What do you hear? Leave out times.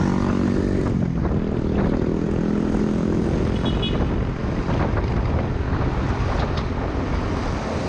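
Mercedes-Benz Axor 4928T tractor-trailer's diesel engine running as the truck drives past.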